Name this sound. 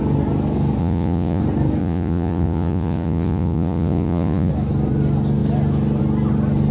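engine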